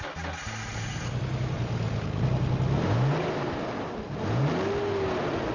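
Nissan Skyline GT-R (BNR32)'s Nismo S1-tune RB26 twin-turbo inline-six, breathing through a Nismo Weldina exhaust, starting up and settling into a steady idle. It is blipped twice, the revs rising and falling about two and a half and four and a half seconds in.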